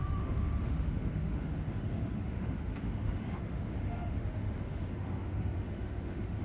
Arlanda Airport Runway - Norwegian Airlines arrival to Arlanda
A Norwegian Airlines arriving to Arlanda airport and getting towards it's gate.
Stockholms län, Sverige, 26 March